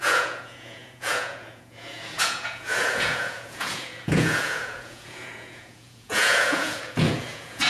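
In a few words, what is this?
breathing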